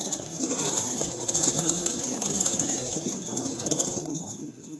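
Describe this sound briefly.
A chuck roller's free-spinning metal discs rolling up painted wall paneling with a fast, continuous rattle, laying black glaze in as fine wood-grain detail.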